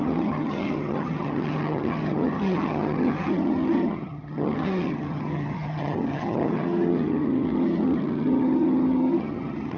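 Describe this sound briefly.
Yamaha YZ250F four-stroke single-cylinder motocross bike engine heard on board while riding, its pitch rising and falling over and over with throttle and gear changes.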